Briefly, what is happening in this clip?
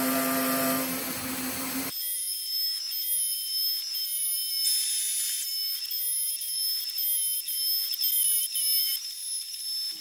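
CNC router spindle running at a steady pitch while a 1/8 inch end mill cuts through a PVC sheet.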